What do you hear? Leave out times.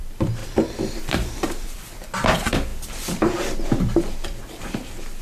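Cardboard punch boards and game components being handled on a table: irregular knocks, taps and rustles.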